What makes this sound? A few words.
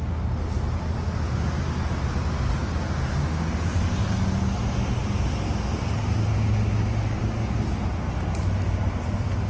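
traffic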